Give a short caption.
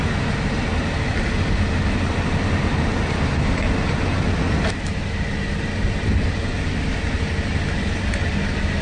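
A steady mechanical hum, as of a small running motor.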